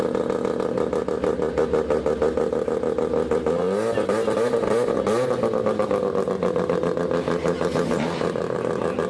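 Mazda RX-7's rotary engine held at high revs during a burnout, a steady high engine note whose revs dip and rise a few times about four to five and a half seconds in. About ten seconds in the sound cuts to another car's engine revving up and down in quick sweeps.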